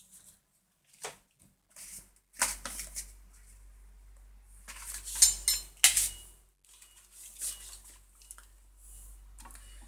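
Handling noise from a camera being carried and moved about: scattered rustles, brushes and light knocks, with a faint low hum underneath.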